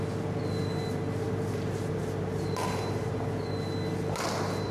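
Two sharp racket strikes on a shuttlecock, about a second and a half apart, over the steady hum of a large sports hall.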